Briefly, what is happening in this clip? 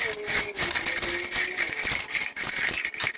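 Flat steel recoil spring of an electric cord reel being wound by hand back into its plastic housing: a dense run of rapid clicks and scraping as the band slides over itself and the plastic, with a thin steady tone underneath.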